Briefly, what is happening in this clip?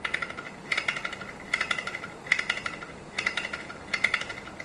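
Small walking-beam gamma Stirling engine turned over by hand at its flywheel to get it started.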